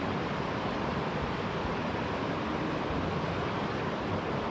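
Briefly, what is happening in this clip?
Steady rush of water from a fast-flowing mountain headwater stream.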